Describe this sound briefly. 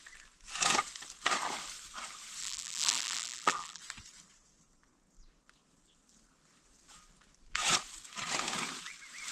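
Long-handled shovel scraping and digging into dry, stony dirt in a series of strokes.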